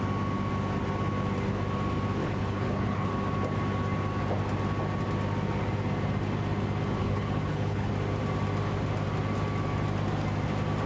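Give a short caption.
A 1998 New Flyer D40LF transit bus cruising at a steady speed, heard from inside. Its Cummins ISC diesel engine and drivetrain make a steady low drone over road noise.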